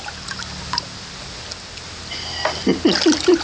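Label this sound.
water splashing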